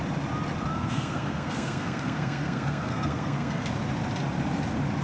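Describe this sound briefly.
A 2017 Spartan Gladiator/Smeal pumper fire engine's diesel engine runs steadily as it pulls out of the station.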